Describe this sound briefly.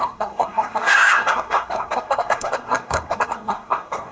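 Chicken clucking in quick, repeated short notes, with several louder calls along the way.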